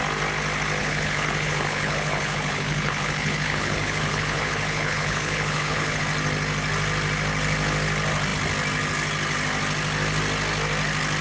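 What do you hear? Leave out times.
Light biplane's piston engine running steadily at idle with its propeller turning; the pitch holds even throughout.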